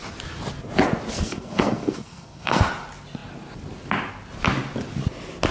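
Handling sounds during a chiropractic treatment: about six sharp clicks and knocks, unevenly spaced, the loudest a little before the middle.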